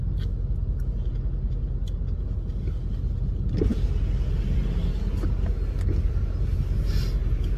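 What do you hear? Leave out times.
Steady low rumble in a parked car's cabin, with faint chewing of a crisp, watery fruit.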